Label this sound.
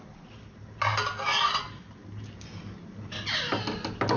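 ladle and pan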